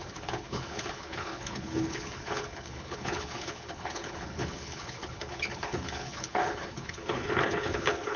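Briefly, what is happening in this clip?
Aveling & Porter steam road roller running along a stone road, its engine and motion working as the iron rolls travel over freshly laid stone.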